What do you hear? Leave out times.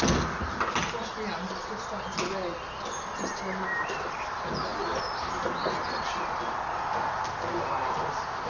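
Top door flap on the side of a horsebox being pulled down and shut.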